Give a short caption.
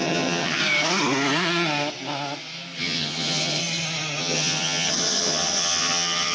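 KTM 125 cc two-stroke motocross bike engine revving, its pitch repeatedly climbing and dropping as it accelerates and shifts.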